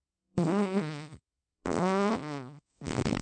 FART SOUND 44
Zoom H1n fart